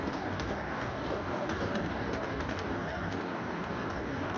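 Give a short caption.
Electric model train rolling along its track: a steady rumble from the motor and wheels, with light ticks of the wheels over the rail joints.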